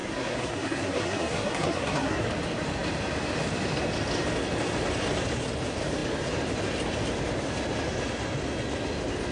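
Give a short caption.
Cars of a mixed freight train rolling past: a steady rumble and clatter of steel wheels on the rails.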